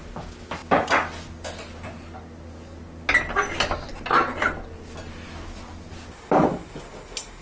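An enamelled pot set down on the grate of a tabletop cassette gas stove, with a few knocks and some clatter. Near the end comes one sharp, loud click as the stove's ignition knob is turned and the burner lights.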